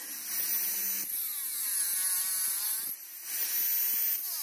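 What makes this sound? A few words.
angle grinder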